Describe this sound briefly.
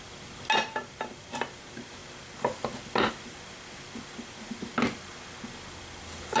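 Metal cover being fitted and seated onto a Servo 140 power feed housing.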